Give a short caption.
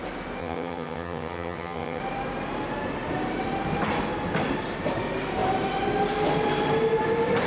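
NS VIRM double-deck electric multiple unit pulling away past the platform, its traction motors whining and rising steadily in pitch as it picks up speed.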